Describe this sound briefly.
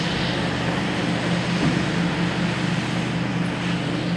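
Diesel engines of a Hitachi EX8000-6 mining face shovel running under steady load, a droning hum with an even pulsing beat.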